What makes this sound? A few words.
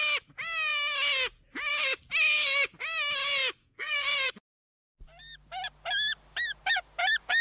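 animal calls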